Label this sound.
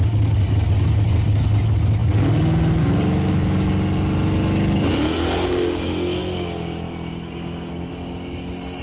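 car engine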